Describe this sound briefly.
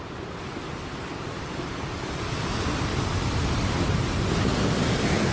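Ocean surf.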